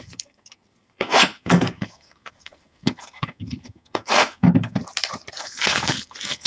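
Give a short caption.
Cardboard box of 2014 Inception football cards being handled and opened by hand: irregular tearing, rustling and scraping, with light knocks of cardboard.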